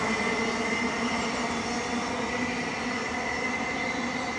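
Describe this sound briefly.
Siemens Class 707 electric multiple unit leaving a station, its traction motors giving a steady hum and whine over wheel-on-rail rumble, fading gradually as the train draws away.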